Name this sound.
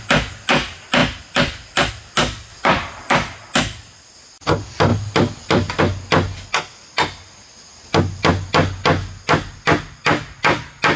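tool strikes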